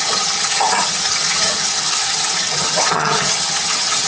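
Diced zucchini frying in olive oil in a non-stick pan, a steady sizzle. A brief louder knock comes about three seconds in.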